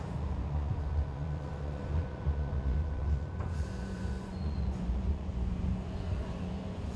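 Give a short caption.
Kawasaki-built light rail train running along the track, heard from its trailer car: a steady low rumble of wheels on rail under a faint electric hum, with several sharp clacks as the wheels pass over rail joints or points.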